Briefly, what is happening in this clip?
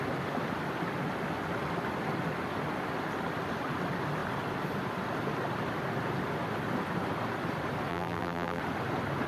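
Shallow stream running over stones, a steady, even rush of water with no breaks.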